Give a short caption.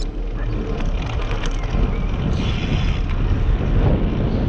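Wind on a bike-mounted GoPro's microphone as the single-speed bicycle moves off and gathers speed, the noise slowly growing louder.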